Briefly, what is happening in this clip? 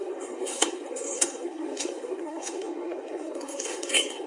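Cooked crab shell being cracked and picked apart by hand, with scattered sharp clicks and crackles.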